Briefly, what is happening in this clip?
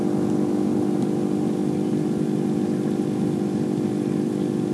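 Steady electric hum of aquarium equipment, such as the tank's filter or air pump, running.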